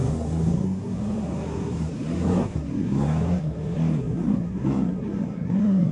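Sports car engine revving hard as the car accelerates away, its pitch sweeping sharply up, dropping at a gear change about two and a half seconds in, then rising and falling several more times before holding a steady high note.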